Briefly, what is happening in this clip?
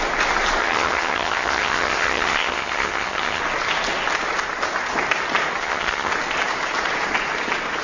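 Audience applause, steady and dense clapping.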